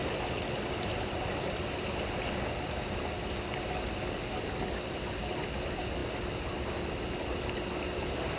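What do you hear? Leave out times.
Steady rush of churning tailwater below a hydroelectric dam, with a faint steady hum underneath.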